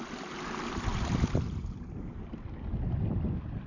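Wind buffeting the microphone over the steady rush of a shallow creek running through the breach in a beaver dam.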